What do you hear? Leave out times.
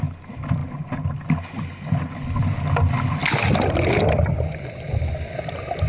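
Wind buffeting the microphone and water splashing and slapping against the hull of a small Sabot sailing dinghy as it pounds through choppy waves.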